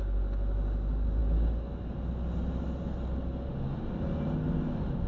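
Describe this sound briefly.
Van engine and road rumble heard inside the cab as it accelerates.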